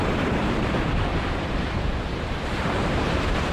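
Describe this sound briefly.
Small surf breaking and washing up a sandy beach.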